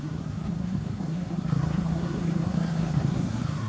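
A low, steady engine hum that swells in the middle and eases near the end.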